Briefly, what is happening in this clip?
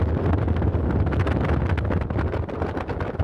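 Steady road noise from a moving car, a low rumble of tyres and engine with a rushing haze of air over it.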